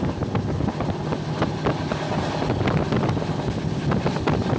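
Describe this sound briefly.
Passenger train running at speed, heard at an open coach door: a steady rumble of wheels on the rails, with constant rattling clatter.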